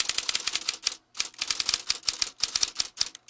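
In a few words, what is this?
typewriter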